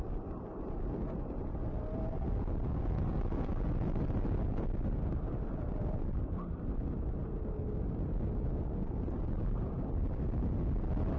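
Onboard sound of a 35-horsepower BSR electric racing kart at speed: heavy wind buffeting on the camera's microphone, with a faint electric motor whine rising and falling through the corners.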